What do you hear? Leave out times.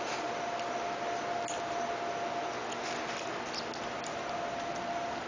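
Newborn hairless Sphynx kittens suckling, making small irregular clicks, over a steady faint hum and hiss.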